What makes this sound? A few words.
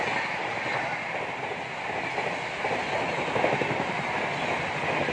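train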